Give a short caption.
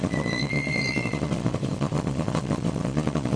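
Rally car engines idling steadily as the cars queue, with no revving. A few short, high, steady tones sound over the idle now and then.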